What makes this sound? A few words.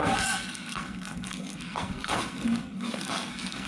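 bubble wrap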